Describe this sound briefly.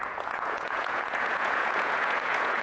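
Audience applauding.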